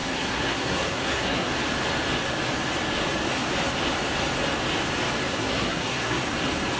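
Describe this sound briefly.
Large two-stroke marine diesel engine running steadily in a ship's engine room: a loud, even mechanical din with a steady high-pitched whine over it.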